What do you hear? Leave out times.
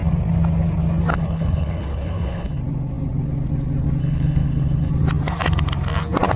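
Car tyre rolling slowly over objects on asphalt with the engine idling.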